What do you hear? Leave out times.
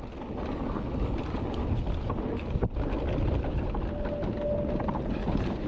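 Mountain bike riding over a rough dirt trail: wind buffets the camera microphone, the tyres rumble steadily, and short knocks and rattles come through now and then.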